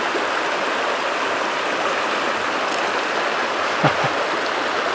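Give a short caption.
Shallow mountain river running over rocks, a steady rushing flow.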